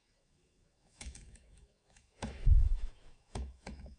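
Computer keyboard keystrokes: after about a second of quiet, a few scattered key clicks. The loudest, about two and a half seconds in, has a heavy thud.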